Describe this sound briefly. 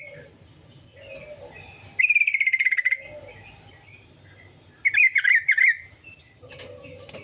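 Yellow-vented bulbul calling loudly.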